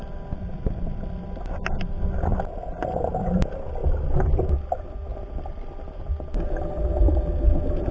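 Muffled underwater rumble and water movement against the camera housing, with a few scattered sharp clicks.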